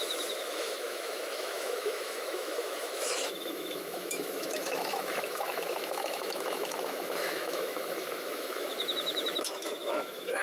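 Beer poured from a can into a mug, the liquid splashing and foaming as it fills, with a sharp click about three seconds in. A high pulsing insect-like trill is heard faintly near the start and again near the end.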